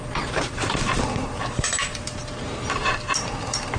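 Small metallic clicks and clinks of multimeter test leads and clips being handled and connected, several irregular taps scattered through the moment.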